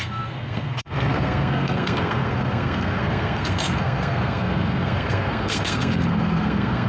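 A motor-vehicle engine running steadily, with a few light metallic clinks. The sound drops out for an instant about half a second in.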